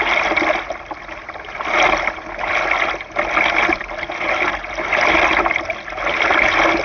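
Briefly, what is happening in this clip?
Kayak paddling: double-bladed paddle strokes dipping and splashing in calm river water.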